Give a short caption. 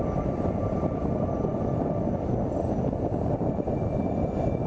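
Steady wind and road rumble from a car driving at speed, buffeting a camera microphone mounted outside the car.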